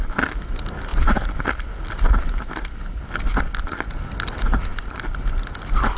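Cross-country skis sliding in classic tracks on snow, with the sharp clicks of ski poles planting about twice a second, unevenly spaced, over a low wind rumble on the body-worn microphone.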